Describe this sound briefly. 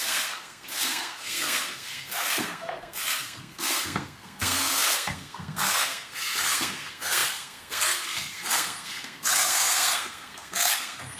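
Pneumatic screwdrivers driving screws on an assembly line: one short burst of air hiss after another, at uneven intervals.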